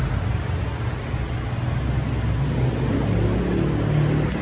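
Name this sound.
traffic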